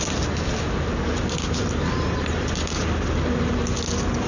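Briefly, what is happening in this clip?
Scattered small clicks and clinks of hand work as vegetables are cut with a curved, sickle-like blade, over a low steady hum.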